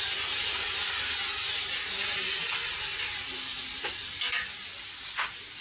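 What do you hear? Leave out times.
Food sizzling in hot oil in a pan.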